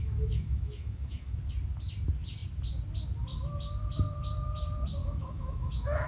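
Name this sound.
rooster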